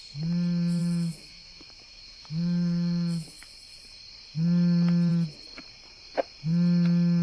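A low buzzing tone with a steady pitch, about a second long, repeating about every two seconds, over the steady chirring of night crickets.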